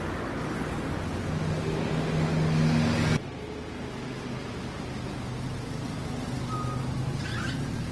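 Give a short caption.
Street traffic.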